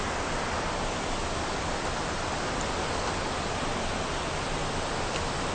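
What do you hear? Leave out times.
River water flowing: a steady, even hiss that does not change.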